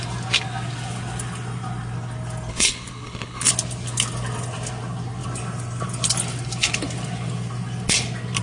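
Italian-style stiletto switchblade (a Rizzutto Estiletto Milano clone) fired open twice, each time a single sharp metallic snap as the blade flies out and locks, about five seconds apart. Between the snaps come softer clicks as the blade is folded back by hand into the handle.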